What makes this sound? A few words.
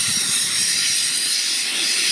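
steam locomotive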